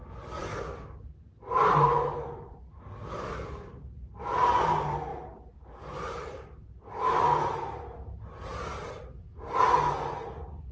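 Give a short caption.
A person breathing hard and rhythmically through a set of bodyweight squats. Louder and softer breaths alternate evenly.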